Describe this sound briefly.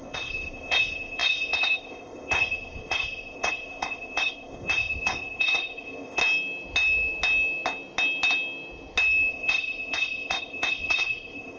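Hand hammer striking a hot 3/8-inch round steel bar on an anvil, drawing out a square taper.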